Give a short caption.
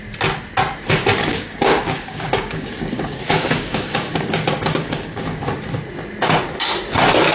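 Small screwdriver and hands working on a game console's circuit board and plastic case: scattered clicks, taps and scrapes of hard plastic and metal.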